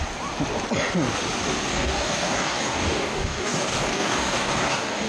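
Small Baltic Sea waves washing and breaking on a sandy shore in a steady wash, with a single sharp click about half a second in.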